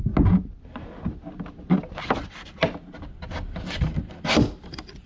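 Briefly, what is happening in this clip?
A foam model-aircraft wing being slid onto carbon spar rods and pushed home against the fuselage of an FX-79 flying wing: irregular knocks and clicks with scraping and rustling in between.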